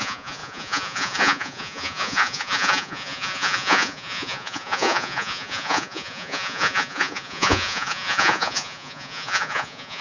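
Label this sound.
limescale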